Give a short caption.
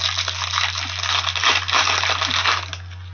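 Trading cards handled and shuffled at a table.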